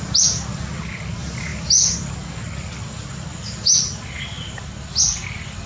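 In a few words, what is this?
bird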